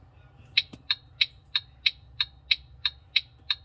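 Volvo VNL truck instrument cluster's built-in speaker playing its turn-signal flasher sound during the cluster's speaker self-test: evenly spaced sharp ticks, about three a second, starting about half a second in.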